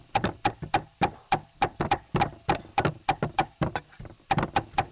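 Steel cleaver chopping red chillies on a thick wooden chopping block: quick, even strikes at about five a second. The strikes break off briefly a little before four seconds in while the blade scrapes the pile together, then start again.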